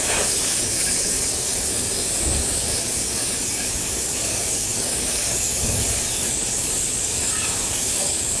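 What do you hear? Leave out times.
Gravity-feed airbrush spraying paint: a steady hiss of compressed air through the nozzle.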